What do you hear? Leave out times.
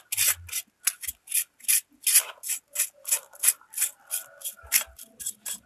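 Machete blade scraping the charred skin off a whole grilled snakehead fish on a stick, in many quick, irregular strokes.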